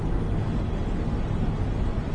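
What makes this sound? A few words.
noise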